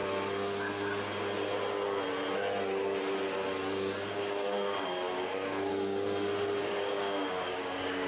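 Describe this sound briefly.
Hoover WindTunnel upright vacuum cleaner running loud over carpet.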